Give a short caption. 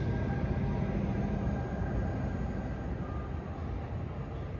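An NJ Transit Bombardier ALP-45A dual-mode locomotive passes close by on its diesel engines, pulling bi-level coaches, with a steady engine hum and whine.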